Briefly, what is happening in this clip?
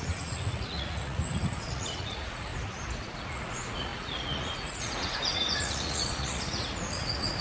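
Several small songbirds chirping and twittering in short, overlapping phrases, over a steady low rumble.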